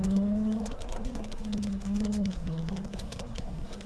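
Jaguar F-Type's supercharged 3.0-litre V6, heard from inside the cabin, pulling with its note rising over the first half second, holding, then dropping about two and a half seconds in and running on steadily. Raindrops tick on the car throughout.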